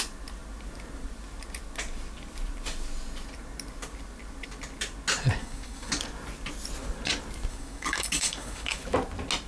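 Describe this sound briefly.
Light scattered clicks and taps of a hex driver and a threadlocker pen against the handguard and its screw while Loctite is applied to a hex screw, coming in small groups with quiet pauses between.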